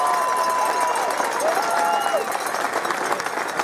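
Outdoor crowd applauding and cheering, with scattered shouts and whoops over the clapping.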